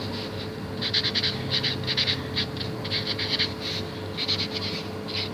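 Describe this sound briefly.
Felt-tip marker writing on paper: a run of short strokes in irregular clusters as the words are written.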